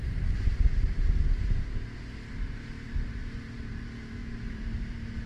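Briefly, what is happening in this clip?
Motorboat running at speed over open water: heavy wind buffeting on the microphone and the rush of the wake and spray.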